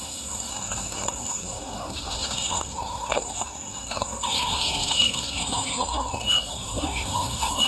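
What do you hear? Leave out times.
Wild birds calling in dry bushveld: short, repeated, curving whistled calls.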